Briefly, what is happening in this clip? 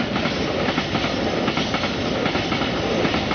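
A 060-DA (LDE2100) diesel-electric locomotive's horn sounding.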